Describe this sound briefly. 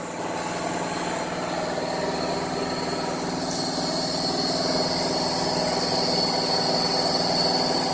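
Rebuilt marine diesel engine running steadily on a dynamometer at about 2,350 rpm while the load is raised, power climbing from about 400 to 640 hp. It grows gradually louder, with a high whine that slowly rises in pitch.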